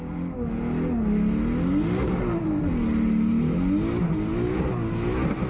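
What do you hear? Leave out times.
Turbocharged Toyota 7M-GTE inline-six in a VK Commodore sprint car, heard from inside the cabin, pulling away hard and being driven flat out.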